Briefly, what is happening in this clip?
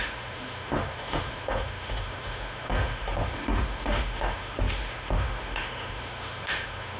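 Spoon stirring a thick mixture of milk-soaked bread in a plastic mixing bowl.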